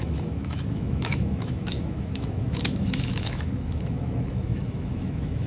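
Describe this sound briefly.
Yu-Gi-Oh trading cards being handled and laid down in stacks.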